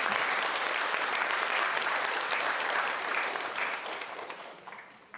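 Audience and panellists applauding, a dense patter of many hands clapping that fades away over the last second or two.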